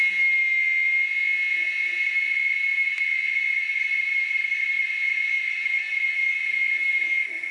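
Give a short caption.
Cicadas droning in the tree canopy, one steady high-pitched buzz.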